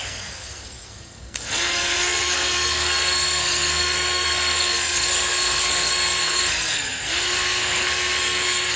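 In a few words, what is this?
electric motor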